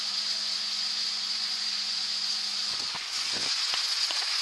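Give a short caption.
Meat pieces in sauce frying in a frying pan, a steady loud sizzle.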